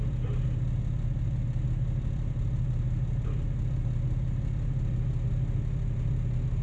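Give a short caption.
Heavy diesel engines of a Caterpillar 777E haul truck and a Caterpillar 6020B hydraulic mining shovel running with a steady low drone while the shovel swings a loaded bucket over the truck to load it.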